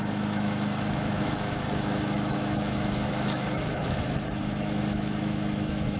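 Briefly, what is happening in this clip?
Husqvarna ride-on lawn mower's engine running steadily at mowing speed with the deck blades cutting grass.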